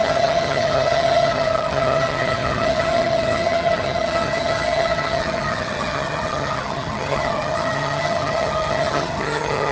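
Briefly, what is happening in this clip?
Aquatic harvester running on open water: a steady engine drone with a high whining tone.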